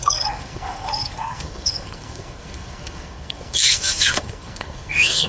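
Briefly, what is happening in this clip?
Puppies on grass.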